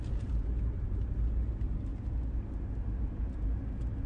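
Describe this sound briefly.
Car driving along a road, its engine and tyre noise heard from inside the cabin as a steady low rumble.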